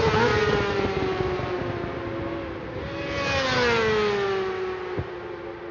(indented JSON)
{
  "title": "Brands Hatch GP Circuit, West Kingsdown, Longfield, UK - british superbikes 2004 ... supersports ...",
  "date": "2004-06-19 14:15:00",
  "description": "british superbikes 2004 ... supersports 600s qualifying two ... one point stereo mic to minidisk ...",
  "latitude": "51.35",
  "longitude": "0.26",
  "altitude": "151",
  "timezone": "Europe/London"
}